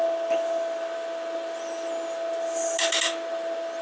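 HP 8902A measuring receiver's RF input attenuator clicking, a quick run of three clicks about three seconds in, over a steady hum. The attenuator keeps cycling instead of settling, a fault the owner puts down to failed attenuator O-rings.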